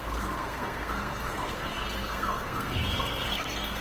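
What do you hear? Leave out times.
Sugar glider chewing juicy pomegranate arils up close: soft, wet, irregular smacking and clicking mouth sounds.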